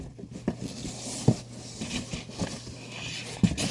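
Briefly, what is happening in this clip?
Rummaging through a corrugated cardboard shipping box: cardboard scraping and rustling, with irregular knocks and clicks as its contents are moved about.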